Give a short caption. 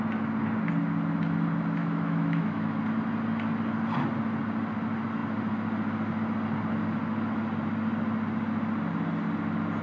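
Diesel engine of a tracked excavator running steadily, its note stepping up and down a few times as it works.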